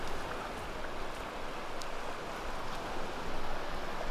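Shallow surf washing up and draining back over wet sand: a steady fizzing hiss of foam and water that swells and eases with each wash.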